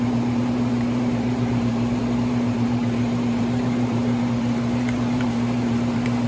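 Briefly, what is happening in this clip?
A steady low hum with an even noise over it, like a fan or a small motor running.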